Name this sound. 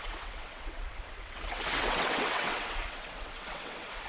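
ocean waves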